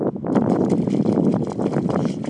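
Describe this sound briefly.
A dog digging in wet mud with its front paws.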